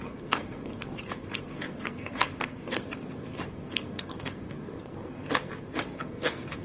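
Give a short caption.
A person chewing a mouthful of vegan kimbap (a seaweed rice roll dipped in noodle broth), with many irregular, soft, wet mouth clicks and smacks.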